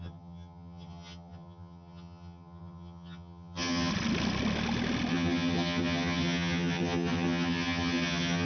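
Mercury 8 hp four-stroke outboard motor running with its lower unit in a tub of water, the propeller churning the water. It comes in loud about three and a half seconds in, after a low steady hum, and its engine speed rises and falls in the middle.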